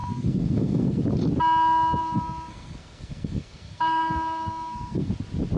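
German level-crossing warning bell striking once about every two and a half seconds, three strikes in all, each ringing out and fading over about a second. It sounds while the red warning lights flash: the crossing is in its warning cycle for an approaching train. A rustling noise with some clicks fills the gaps between strikes.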